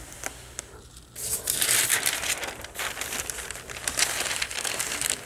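Parchment paper crinkling as it is handled and an iron is slid across it on the fabric, starting about a second in.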